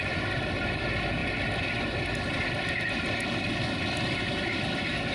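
Electroputere 060-DA (LDE2100) diesel-electric locomotive's Sulzer 12-cylinder diesel engine running steadily as the locomotive creeps along while shunting, with the high whistling note that gives the class its nickname "Fluieroasa" (the whistler).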